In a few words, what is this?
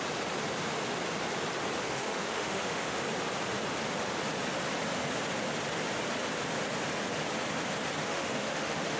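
waterfall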